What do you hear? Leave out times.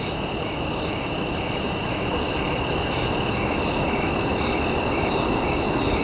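Insect chorus: several steady high-pitched trills with one regularly pulsing call among them, over a low hum, slowly growing louder.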